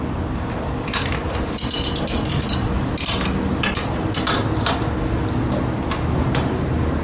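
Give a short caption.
Wrenches clinking on the pushrod adjusters and jam nuts of a 1949 Harley-Davidson Panhead engine while the valve clearance is set: scattered metallic clicks, with two busier clusters.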